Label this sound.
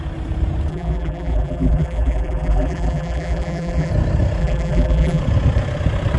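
excavator engine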